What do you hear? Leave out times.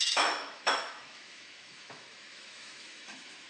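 A big batch of onions sizzling in a pot while a utensil stirs them, with sharp clinks and scrapes against the pot.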